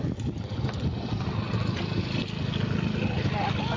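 Wind buffeting the phone's microphone: a loud, steady low rumble, with a voice coming in near the end.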